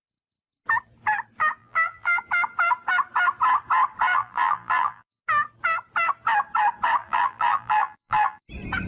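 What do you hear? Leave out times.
Domestic turkey gobbling: four long runs of rapid, rattling calls with short breaks between them.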